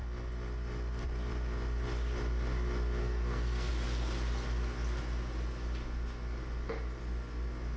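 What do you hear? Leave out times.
Boat's outboard motor running steadily at speed, with rushing wind and water noise.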